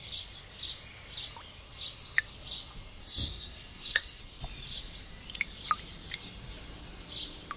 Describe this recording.
water drops coming from a public tap, birds, ambience of the small street. (Binaural: Dpa4060 into Shure FP24 into Sony PCM-D100)